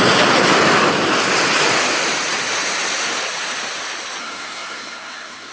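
Hydrophone recording of a deep-sea instrument imploding at 8,500 m: a sudden loud crash like breaking glass, then a long hiss that fades away over several seconds. The shock saturates the hydrophone, the collapsing bubble breaks into countless smaller bubbles, and the sound reverberates through the Challenger Deep as the hydrophone recovers.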